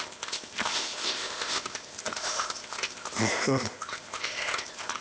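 Small dog lapping water from a stainless steel bowl: a run of quick, wet, irregular lapping clicks. A brief low pitched sound comes in about three seconds in.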